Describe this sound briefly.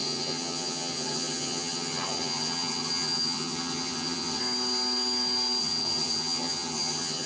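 CNC milling machine spindle carving a stone block, a steady whine and hum with a high hiss.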